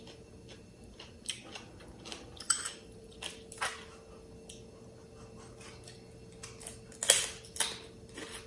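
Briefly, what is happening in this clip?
A person chewing and crunching toasted sesame rice cracker (bánh tráng đa) topped with shrimp and lotus-stem salad, in close sharp crackles.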